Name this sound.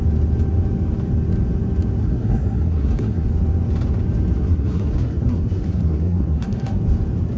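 jet engine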